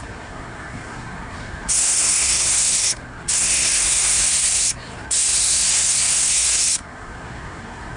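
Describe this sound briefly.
Airbrush spraying one sealing coat of clear over a freshly painted wheel stripe.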